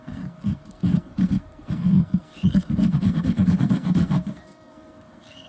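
Fine-toothed hand saw cutting across a small pine lure body in short, rasping strokes, about three a second, that stop a little past halfway through.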